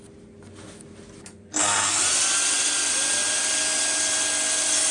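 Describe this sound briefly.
A few light knocks and handling sounds.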